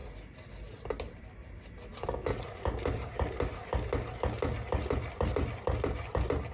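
Wire whisk beating a hot, thickening cream mixture in a pot, its wires clicking against the sides and bottom. A few scattered strokes come first, then from about two seconds in a steady rhythm of about four strikes a second.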